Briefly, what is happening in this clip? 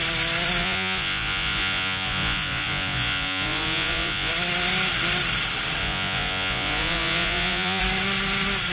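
Dirt bike engine heard from the rider's helmet camera, its pitch climbing and dropping back again and again as the rider opens the throttle, shifts and rolls off.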